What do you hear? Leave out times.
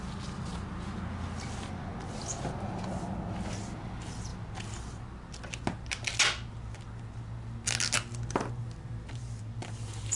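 Plastic vacuum-bag film crinkling and rustling as duct tape is pressed down to seal its open edge, with a few sharp crackles.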